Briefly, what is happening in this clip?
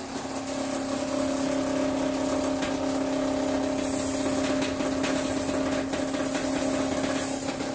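High-speed plastic crusher with rotary and stationary blades running and chopping waste plastic fed into its hopper: a loud, steady machine hum under a continuous rapid clatter of plastic being cut.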